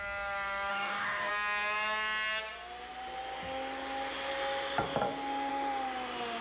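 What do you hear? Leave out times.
Thickness planer running up to speed.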